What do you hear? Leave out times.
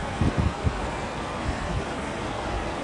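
Heavy rain falling steadily, a dense even hiss.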